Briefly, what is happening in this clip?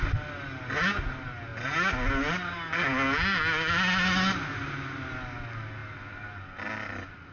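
Dirt bike engine heard on board, revving up and dropping back again and again as the rider shifts and works the throttle, with knocks from the bumps.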